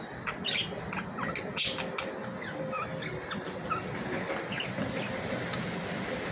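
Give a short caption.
Two pet budgerigars chirping: scattered short chirps, with a few sharper, louder calls.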